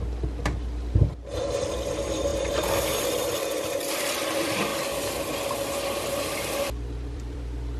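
Kitchen tap running water onto grapes in a plastic colander in a stainless steel sink, for about five seconds, then shut off suddenly. Before the water comes on there are a few knocks as the grapes are handled and set in the colander.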